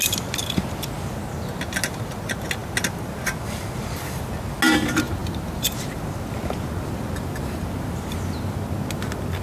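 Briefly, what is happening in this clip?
Scattered light clinks and knocks of small hard objects being handled.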